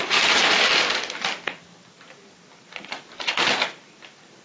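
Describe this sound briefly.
Brown paper bag crinkling and rustling in irregular bursts as a cat pounces on it and paws at it, with another cat underneath.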